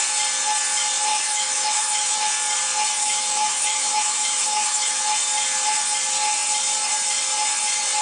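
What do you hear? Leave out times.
Table saw blade cutting a square-shoulder tenon on a log that the Tenonizer TC 300 attachment turns and feeds against it. It is a steady machine tone over an even hiss of wood being cut, unbroken throughout.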